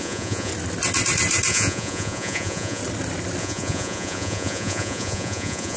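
Steady sound of a pot of rice and beef stock simmering on the stove as its water cooks off. About half a second in, a quick rattle of sharp clicks lasts under a second and is the loudest sound.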